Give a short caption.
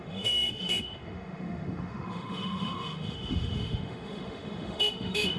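Town street traffic heard from an open-sided rickshaw on the move.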